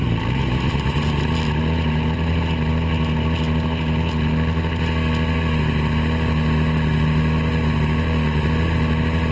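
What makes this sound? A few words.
car engine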